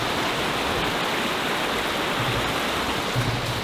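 Shallow, rocky mountain stream rushing steadily over stones and small rapids.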